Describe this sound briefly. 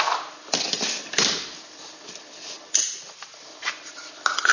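Plastic cups and a sample jar handled by gloved hands.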